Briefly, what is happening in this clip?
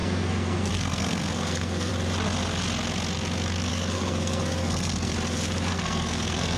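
Rayco RG50 stump grinder's engine running steadily under load while its cutter wheel grinds a maple stump and its roots. A harsher, hissing grinding noise comes over the engine in stretches.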